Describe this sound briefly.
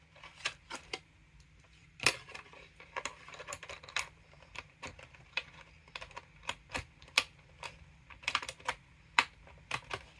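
Plastic pen of a toddler's magnetic drawing board tapping and scribbling on the screen: irregular sharp clicks.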